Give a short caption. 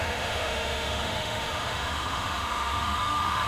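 Sport motorcycle engine through a straight-pipe exhaust, heard from the rider's seat with wind rush.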